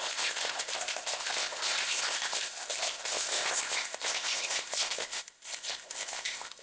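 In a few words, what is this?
plastic packaging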